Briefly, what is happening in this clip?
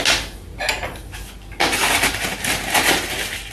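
Crinkling rustle of a foil tea pouch being handled and opened.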